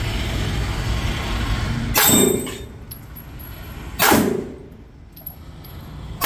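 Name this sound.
gunshot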